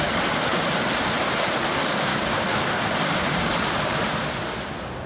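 A small woodland stream running, a steady rushing of water that drops noticeably in level near the end.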